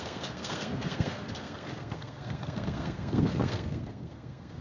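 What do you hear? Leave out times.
Motorbike engine running under way, with heavy wind noise on the microphone.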